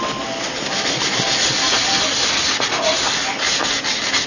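A 4000-grade Mr. Laplos polishing cloth rubbing over the painted plastic body of a model car, a soft, steady scuffing hiss as the paint surface is buffed smooth.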